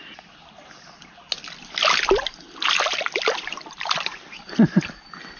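Shallow stream water splashing and sloshing as a freshly unhooked small brown trout is dropped and thrashes around the landing net: a run of splashes starting about a second in, with a sharp knock near the end.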